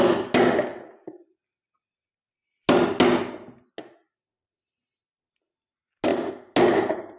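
A steel hammer striking a socket used as a drift, driving a new 6206 ball bearing (the large drum bearing) into the bearing housing of a front-load washing machine's outer tub. Three pairs of sharp metallic blows a few seconds apart, each ringing briefly, with a lighter tap after the second pair.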